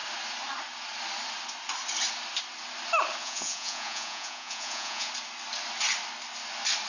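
Light clinks and scrapes of a trowel and tiles against a metal mortar pan, coming several times, with a short high falling whine about three seconds in.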